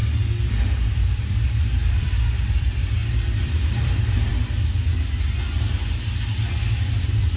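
Action-film soundtrack played loud through a 2008 Philips 120 W home-theatre system and heard in the room: a deep, steady bass rumble with little above it.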